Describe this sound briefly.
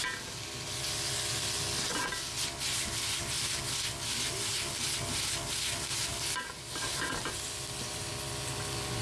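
Thinly sliced pork frying in a hot frying pan.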